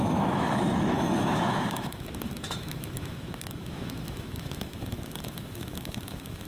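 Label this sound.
campfire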